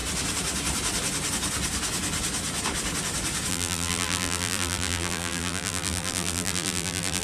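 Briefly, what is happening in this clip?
Hands scrubbing a lathered scalp during a shampoo: steady, fast wet rubbing of foam-covered hair with an even rhythm of strokes.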